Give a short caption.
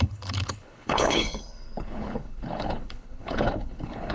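Torque wrench ratchet clicking in quick strokes as the cap bolts of a Ford 5000 tractor's Ross/Parker power steering valve get their final torque of 228 inch-pounds.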